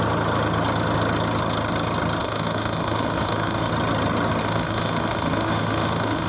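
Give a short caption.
Swaraj 963 FE tractor's diesel engine running steadily at idle, with a higher hiss over it that drops and returns a few times.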